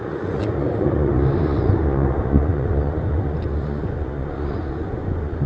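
Airbus A321neo's Pratt & Whitney PW1100G geared turbofans heard from the ground as a low, steady rumble while the airliner climbs away after takeoff, swelling slightly in the first second or so and then slowly easing.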